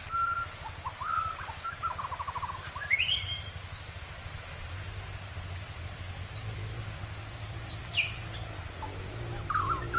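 Wild birds chirping and calling: short whistled notes and quick rising chirps scattered throughout, over a steady low rumble.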